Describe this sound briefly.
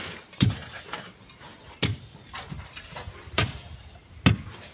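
Hand digging in loose sand and gravel with a long-handled digging tool: irregular scrapes and crunches as the blade bites into the pile, with stones clattering.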